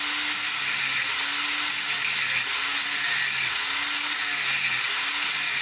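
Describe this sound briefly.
Electric angle grinder running with its disc grinding a rusty metal pipe: a loud, steady harsh grinding hiss over a high motor whine that wavers a little.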